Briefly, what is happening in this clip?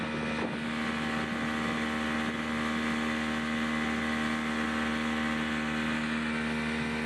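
Motorboat engine towing a banana boat, running loud and steady at an even pitch, with wind buffeting the microphone.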